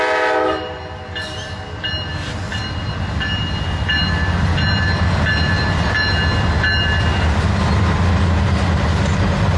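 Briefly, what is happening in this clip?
Diesel locomotive's multi-chime air horn sounding two long blasts for a grade crossing.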